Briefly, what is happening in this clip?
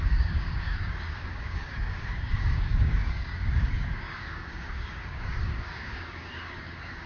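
A large roosting flock of red knots calling all at once, a dense, continuous chatter of short calls.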